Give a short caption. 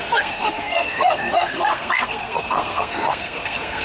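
Woodland ambience of birds and insects.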